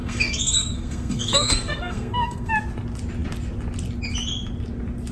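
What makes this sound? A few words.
capuchin monkey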